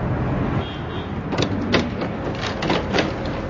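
Photocopier running over a steady hum, with a brief high beep about half a second in. From about one and a half seconds in there is a series of sharp mechanical clicks and clacks as pages feed through and drop into the output tray.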